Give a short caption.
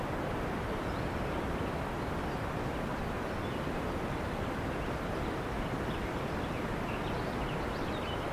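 Steady, even hiss with faint high chirps scattered through it.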